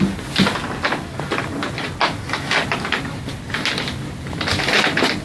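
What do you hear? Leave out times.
A plastic carrier bag crinkling and green mangoes knocking against each other as they are put into it, in irregular clicks and short rustles.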